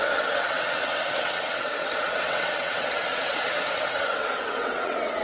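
HomeRight Super Finish Max electric HVLP paint sprayer running and spraying paint: its turbine blows a steady, airy hiss like a hair dryer. The sound starts abruptly, and its pitch begins to fall near the end.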